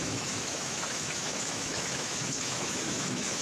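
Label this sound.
rain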